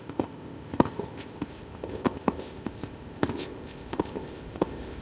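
Tennis ball being bounced on a hard court ahead of a serve: a string of sharp, separate pops, roughly one every half second to second.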